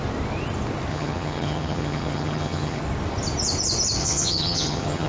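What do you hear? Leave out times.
Downy woodpecker whinny.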